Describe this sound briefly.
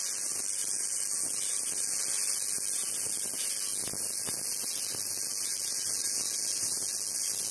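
Parkside PIFDS 120 B2 flux-cored wire welder's arc running a weld bead.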